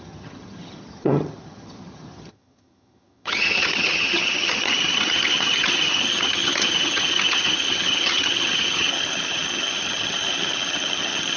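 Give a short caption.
Food processor running with white beans and olive oil, blending them into hummus.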